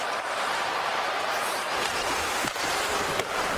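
Steady noise of an ice hockey arena crowd during live play, with skates scraping on the ice and a couple of sharp knocks in the second half.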